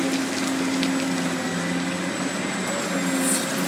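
Large Caterpillar hydraulic excavator's diesel engine running steadily as it digs, its hum shifting slightly in pitch with the load. A brief loud noisy burst comes right at the end.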